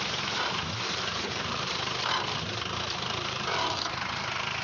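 Jeep CJ engine running steadily as it drives slowly over a rough, rocky dirt track.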